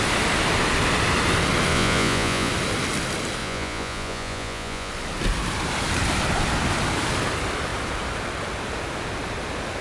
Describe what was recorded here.
Sound of the waves, Binaural recordings, Zoom H4n+ Soundman OKM II + Rode NT4